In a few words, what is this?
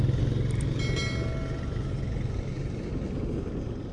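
vehicle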